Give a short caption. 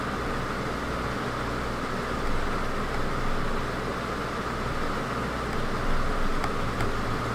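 Steady hiss and low hum of a computer microphone's background noise.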